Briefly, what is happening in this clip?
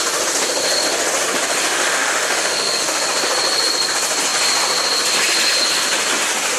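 Steam-hauled train running, heard from an open carriage window: steady rolling wheel and rail noise with a high, thin wheel squeal as the train rounds a curve.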